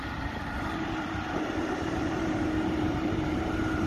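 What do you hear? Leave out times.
A CIFA truck-mounted concrete pump and the transit mixer feeding it, running as a steady mechanical drone with a held tone. The sound shifts abruptly a few times.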